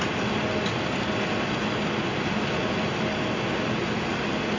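Steady cabin noise inside an Airbus A380 on the ground: an even rush of ventilation air with a faint low hum.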